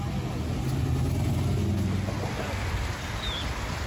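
A motor vehicle's engine passing close by on the street: a low rumble that swells to its loudest about one and a half seconds in, then fades away.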